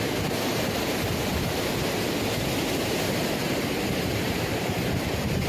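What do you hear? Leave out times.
Small waves washing onto a sandy beach, a steady rush of surf with wind.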